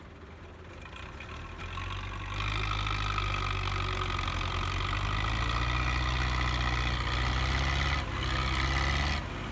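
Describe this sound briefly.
Belarus MTZ tractor diesel engines running hard under load, pulling through deep mud.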